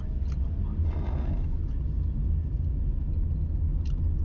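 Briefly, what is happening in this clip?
Car cabin noise: a steady low rumble of engine and road as the car pulls away and gathers speed gently.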